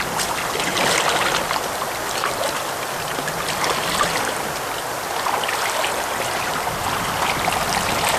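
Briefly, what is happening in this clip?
Soft, steady lapping of calm lake water at the shore, with faint scattered ticks and small splashes as a packraft canoe is paddled in.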